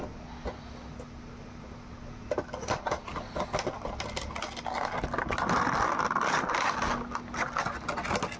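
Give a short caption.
Cardboard Funko Pop box and its clear plastic insert being handled and opened.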